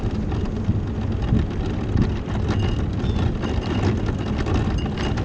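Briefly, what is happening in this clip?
Electric mobility scooter driving along a cracked asphalt road: a steady low motor hum with tyre rumble and rattling, and a few sharp knocks over bumps.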